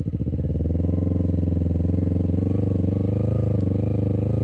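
Kawasaki ZZR250 motorcycle's 248 cc parallel-twin engine running as the bike is ridden slowly. It picks up revs over the first second, then holds steady at low revs.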